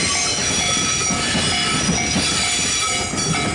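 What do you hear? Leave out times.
A long freight train's container flatcars rolling steadily past, their wheels clattering on the rails.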